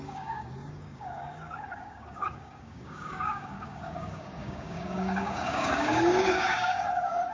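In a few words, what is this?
pickup truck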